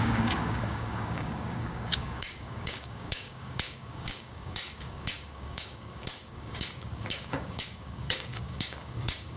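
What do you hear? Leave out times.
A hand-forged steel striker, made from an old file, struck repeatedly against a piece of flint.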